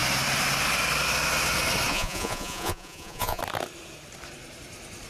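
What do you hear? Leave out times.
Custom open-top off-road jeep driving past, its engine running with road and wind noise.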